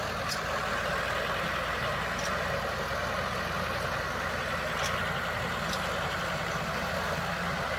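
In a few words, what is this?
tractor engine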